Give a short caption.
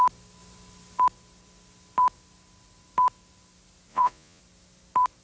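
Television countdown leader beeps.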